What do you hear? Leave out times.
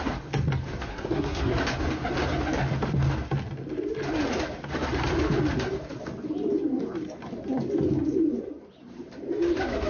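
A flock of domestic pigeons cooing continuously, many low, wavering coos overlapping one another.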